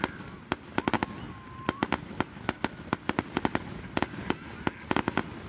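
Aerial fireworks going off: a fast, irregular series of sharp crackling pops, many of them coming in quick clusters.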